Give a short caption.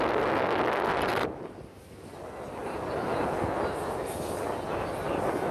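Loud steady rushing of wind over the microphone and the noise of a moving boat on the open sea.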